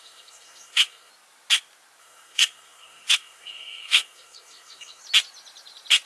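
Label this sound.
animal chirps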